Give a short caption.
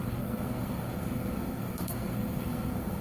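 Computer mouse button clicks.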